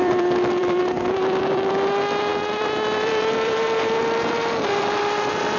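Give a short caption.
Sport bike engine held at high revs on track, a steady high-pitched drone that rises and falls slightly.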